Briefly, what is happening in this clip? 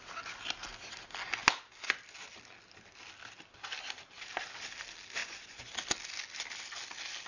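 Plastic packaging crinkling and rustling as a cardboard box and its contents are handled, with scattered sharp clicks and knocks.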